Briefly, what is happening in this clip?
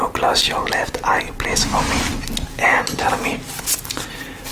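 Soft close-up whispering, with a long middle stretch of many quick, faint clicks.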